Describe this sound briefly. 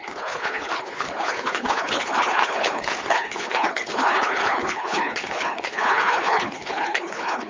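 A large crowd murmuring.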